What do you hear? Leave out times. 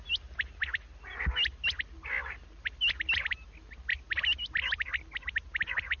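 Recorded common quail calls played as a lure for wild quail: rapid clusters of short, sharp calls, dense for most of the stretch.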